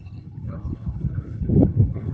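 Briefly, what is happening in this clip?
Outdoor village-lane ambience: a steady low rumble.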